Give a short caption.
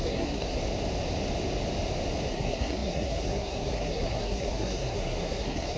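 Waterfall: water pouring steadily over a wide curved weir into churning white water, a constant heavy rush weighted toward the low end, unchanging throughout.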